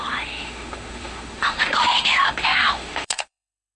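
A woman whispering in two short stretches, breathy and without full voice. A brief click about three seconds in is followed by dead silence at an edit cut.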